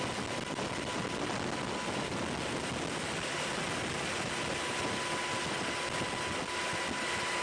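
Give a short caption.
AH-64 Apache helicopter's turbine engines running steadily: a high, steady whine over an even rush of noise.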